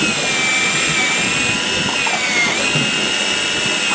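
Electric fishing reel's motor winding in line against a hooked lingcod: a steady high whine that sags in pitch about two and a half seconds in as the fish pulls against it.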